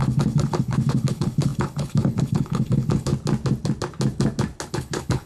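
A homemade octopus rig of plastic figures on wire-hooked jigs, jigged on a line so it rattles and taps rapidly against a table, about seven or eight sharp ticks a second with a low thud in each.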